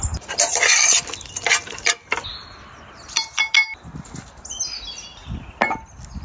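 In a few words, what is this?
food chopper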